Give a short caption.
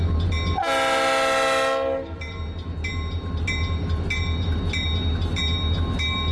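Two EMD Geep diesel locomotives hauling a freight train, their engines making a steady low drone, while a multi-note air horn sounds four blasts for a grade crossing, alternating short and long.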